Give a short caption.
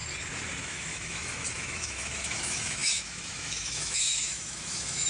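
Riding in a moving jeepney: steady low engine rumble and road noise, with the body giving several short metallic rattles.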